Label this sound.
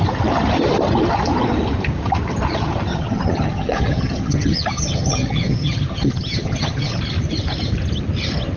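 water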